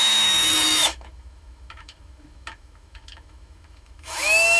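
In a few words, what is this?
drill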